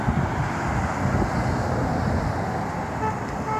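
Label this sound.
car traffic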